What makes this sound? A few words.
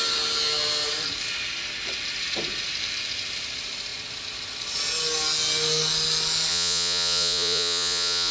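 angle grinder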